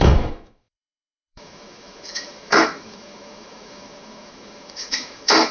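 Two steel-tip tungsten darts striking a bristle dartboard, sharp hits about three seconds apart. Before them, out of silence, a single edited thud effect that dies away within half a second.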